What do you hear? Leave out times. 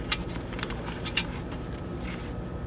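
Scattered light metallic clicks and clinks of scuba harness hardware knocking against a metal backplate as the webbing is threaded through the plate's slots and pulled tight.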